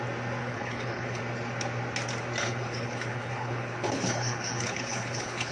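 A ladle clinks a couple of times against a stainless steel pot of simmering soup, then a glass lid is set down on the pot with a clatter about four seconds in, the loudest sound here, all over a steady low hum.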